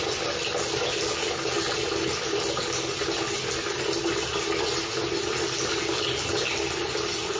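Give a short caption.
Thin stream of tap water pouring from a wall-mounted spout into a ceramic washbasin and running away through the open drain: a steady splashing hiss.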